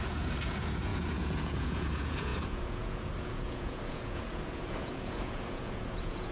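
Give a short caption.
Outdoor ambience.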